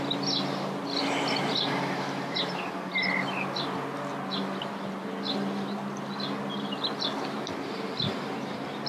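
Small birds chirping: many short, high calls scattered throughout, over a faint steady low hum.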